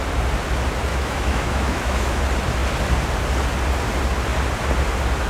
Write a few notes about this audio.
On the coast, Birds singing, Sound of the waves, Zoom H6 XY